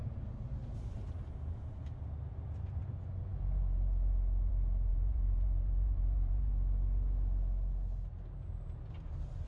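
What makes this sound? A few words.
truck engine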